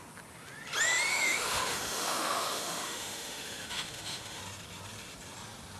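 Radio-controlled truck accelerating along an asphalt road: about half a second in its motor whine starts suddenly and rises in pitch, with tyre noise, then both slowly fade as it runs away.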